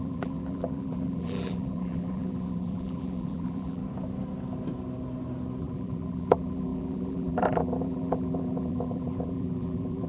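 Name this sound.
climbing shoes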